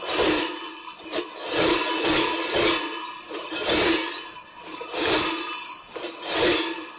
M.Lampis - Mamuthones (carnival) for udo noll
Mamoiada Province of Nuoro, Italy